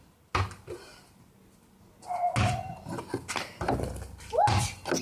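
About four separate heavy thuds of a basketball being thrown at a hoop mounted on a garage, striking the board and wall and bouncing.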